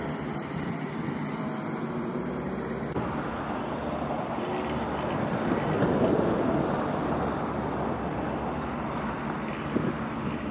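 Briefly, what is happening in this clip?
Steady running noise heard from inside a moving vehicle, with a low hum and road traffic outside.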